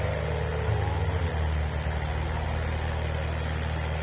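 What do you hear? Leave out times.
Diesel farm tractor engine working under heavy load as it drags a disc implement through ploughed soil, a steady deep drone throughout.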